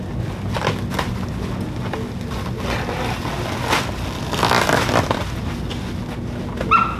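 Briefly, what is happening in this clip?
Scissors snipping through plastic wrapping: sharp clicks of cuts.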